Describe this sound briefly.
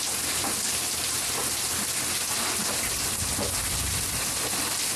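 Monsoon rain pouring down steadily, a dense, even hiss of countless drops striking the ground and nearby surfaces.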